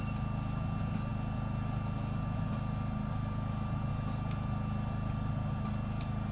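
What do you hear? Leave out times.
Clicks from a Fujikura CT-20 fiber optic cleaver being worked to score and break a single-mode fiber.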